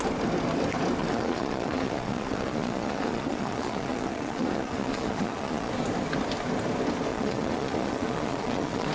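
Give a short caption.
Heavy thunderstorm rain falling steadily, with many drops ticking on the window glass.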